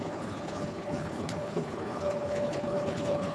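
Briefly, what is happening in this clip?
Cabin sound of a 2001 New Flyer C40LF transit bus cruising at highway speed, with its Cummins C Gas Plus engine and Allison B400R transmission running.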